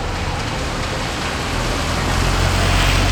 Berlin: Vermessungspunkt Friedelstraße / Maybachufer - Klangvermessung Kreuzkölln ::: 14.08.2010 ::: 12:29
14 August 2010, 12:29